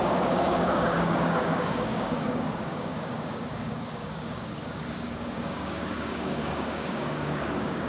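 Steady background traffic noise, louder in the first two seconds.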